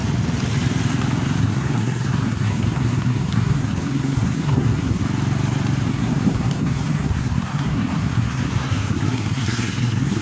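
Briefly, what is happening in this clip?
Small motorcycle engine running steadily while riding along a road.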